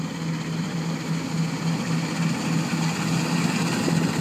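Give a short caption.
Kubota DC93 rice combine harvester running steadily under load while cutting and threshing: its 93 hp four-cylinder turbo diesel with a steady low hum over the noise of the threshing machinery and crawler tracks.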